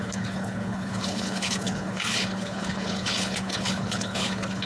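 Biting into and chewing a warm chocolate chip cookie, its crispy outer edge crunching in short crackles, over a steady low hum.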